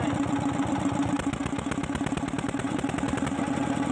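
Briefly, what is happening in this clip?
Diesel engine running with a steady, rapid chugging beat while smoke pours from it. It is running badly and spitting fire from the silencer, which the owner traces to a mis-set fuel-pump stroke (shim adjustment) or a clogging injector nozzle that leaves the diesel unburnt.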